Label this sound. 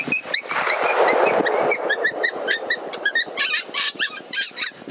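coyote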